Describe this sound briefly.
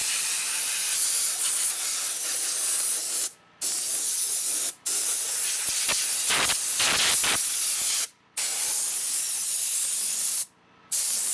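A jet of compressed air hissing in long blasts into an open desktop computer case to blow out months of built-up dust.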